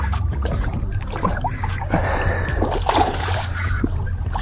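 Hooked snook thrashing at the water's surface: irregular splashes and sloshing water close by, over a steady low rumble.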